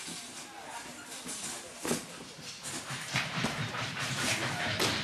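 Thuds and rumbling of a person running and landing on a sprung gymnastics tumbling floor: a sharp thump about two seconds in, a rumbling stretch after it, and another thump near the end as he comes down on the floor.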